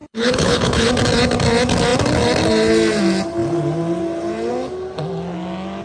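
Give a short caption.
2JZ inline-six engines heard across quick cuts: first a steady idle.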